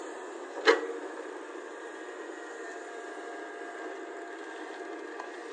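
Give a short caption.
CAT hydraulic excavator running steadily as it digs soil and loads a dump truck. Sharp knocks of the bucket against stone and earth.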